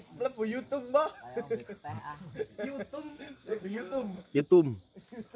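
Insects chirping in a steady, rapid high-pitched pulse, under several men's voices talking, with one loud shout near the end.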